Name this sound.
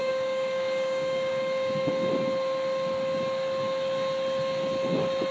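APU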